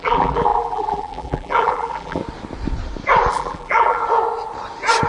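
Hunting laika barking repeatedly at a black grouse cock, about five barks a second or so apart. This is the steady baying by which the dog holds the bird and shows the hunter where it sits.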